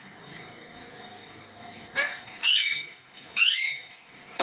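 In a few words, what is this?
parakeet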